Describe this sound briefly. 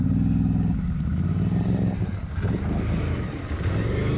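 Can-Am quad bike engine revving up and down again and again as it drives through shallow muddy water, heard close up from on the machine.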